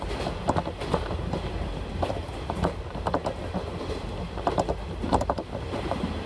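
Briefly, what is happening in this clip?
Diesel railcar running at speed, heard from inside the passenger cabin: a steady low rumble with the wheels clattering over rail joints in irregular clusters of knocks.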